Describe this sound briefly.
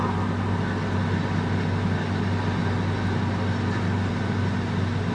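A steady low hum under a faint hiss.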